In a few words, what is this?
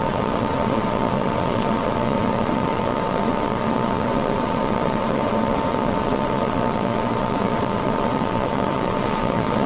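room noise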